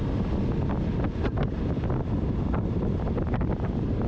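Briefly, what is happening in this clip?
Heavy wind rush on the microphone of a motorcycle-mounted camera riding at road speed, loud and steady.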